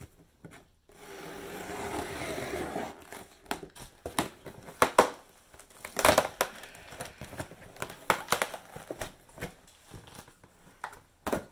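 A cardboard box being opened and its packaging handled by hand. A steady tearing or scraping noise runs for about two seconds a little after the start, then a string of sharp crackles, clicks and knocks.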